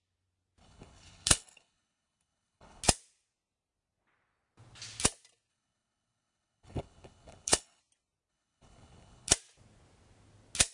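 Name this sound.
air rifle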